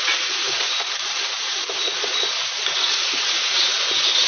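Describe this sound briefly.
Onion and ginger-garlic paste sizzling in butter and oil in a metal kadhai while a steel spoon stirs and scrapes against the pan.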